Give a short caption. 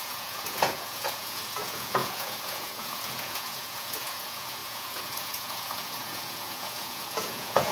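Chicken breasts sizzling faintly and steadily on a cast-iron flat-top griddle, with a few light clicks and knocks as hands toss oiled fettuccine in a stainless steel bowl.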